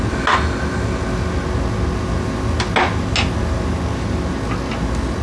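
Sharp clicks and taps of alligator-clip leads and a small flashlight bulb being handled on a wooden tabletop: two louder clicks, about half a second in and about two and a half seconds in, and a few fainter ones after, over a steady background hiss.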